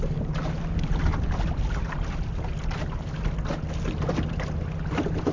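Wind buffeting the microphone over choppy river water, with small waves slapping against the boat's hull. A steady low hum runs underneath throughout.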